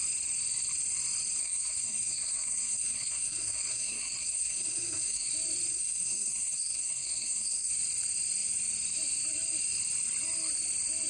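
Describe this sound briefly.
Frogs croaking in three runs of short, repeated calls over a steady, high-pitched chorus of crickets and other insects.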